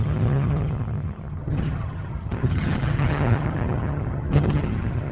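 Battle sounds of artillery and gunfire: a continuous low rumble broken by several heavy, sharp reports.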